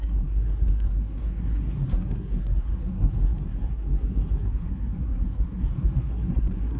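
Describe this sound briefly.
Steady low rumble of a car's engine and tyres on the road, heard from inside the moving car, with scattered light clicks and knocks.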